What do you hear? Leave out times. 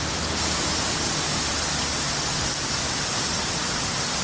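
Water running and splashing steadily down a wall of hundreds of small pivoting metal troughs, a constant rain-like hiss.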